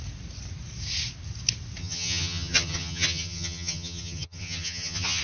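Dry leaf litter rustling and crackling under hands digging into the forest floor, with the light scrape of a small knife cleaning soil off a mushroom's stem, over a low steady rumble. The sound cuts out briefly just past the middle.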